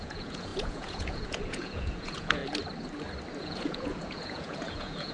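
Small waves lapping and splashing against shoreline rocks in a scatter of short wet clicks, over a low wind rumble on the microphone.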